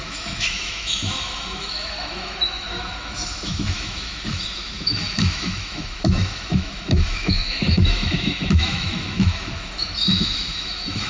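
Basketball bouncing on a hardwood gym floor: scattered thuds, bunched together about halfway through, with short squeaks of sneakers on the court.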